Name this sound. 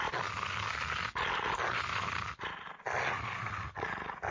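dog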